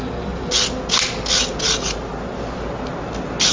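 A soft copper-bristle brush scrubbing out the inside of an espresso machine's E61 group head to clean it, in a few short scraping strokes with a sharp click about half a second in. More rapid strokes start near the end.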